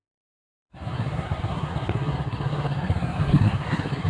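Dead silence for about the first second, then a running road vehicle cuts in abruptly: engine and road noise with a low rumble and one sharp click about two seconds in.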